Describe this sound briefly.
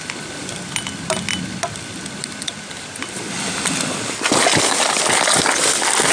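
Footsteps on loose river stones.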